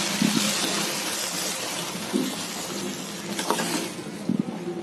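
Chopped tomatoes sizzling in hot oil in a pan while being stirred with a metal spoon. The sizzle fades about four seconds in, and the spoon clinks against the pan a couple of times near the end.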